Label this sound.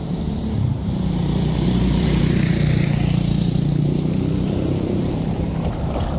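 car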